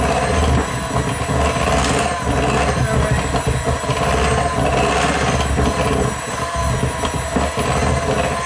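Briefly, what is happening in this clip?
Electric hand mixer running, its beaters whipping frosting in a glass bowl with a steady motor whine.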